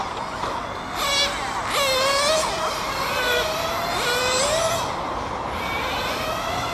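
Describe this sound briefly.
Axial 1/10-scale RC rock crawler's electric motor and drivetrain whining as it climbs over rocks.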